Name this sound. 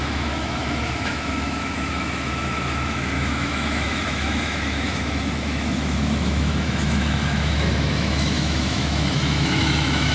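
road roller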